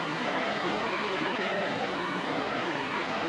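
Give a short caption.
San Antonio Falls running at unusually high flow: a steady rush of water pouring down the rock face and splashing onto the stones at its foot.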